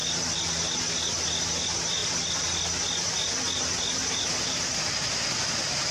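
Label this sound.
insects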